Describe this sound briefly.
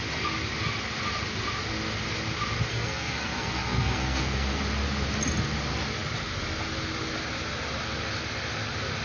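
Steady low background hum and hiss, like a room fan or air conditioner.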